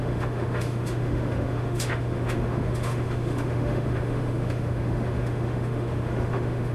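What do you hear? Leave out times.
Clothes dryer running with a steady low hum as laundry tumbles in the drum, with irregular light clicks and taps throughout.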